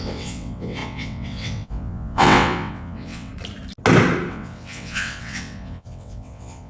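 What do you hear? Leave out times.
Kitchen utensil sounds.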